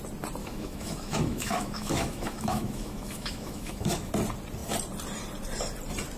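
Close-miked chewing and wet lip smacking from a mouthful of steamed cassava rice (tiwul) and spiced tuna, with sharp mouth clicks in clusters around one and a half and three and a half seconds in.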